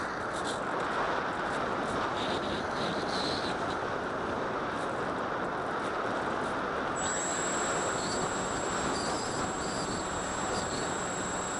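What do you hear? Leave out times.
Wind rushing over the nose-mounted camera of an RC foam plane in flight, mixed with the whine of its electric pusher motor and propeller.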